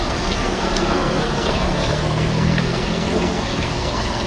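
Steady rushing background noise, with a low hum that comes in about a second in and fades out shortly before the end.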